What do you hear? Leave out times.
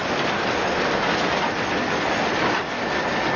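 Belt drives, pulleys and shafting of a working steam-powered sawmill running.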